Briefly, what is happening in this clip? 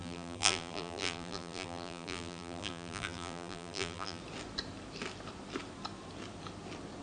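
Someone eating fried fish and shrimp with kenkey.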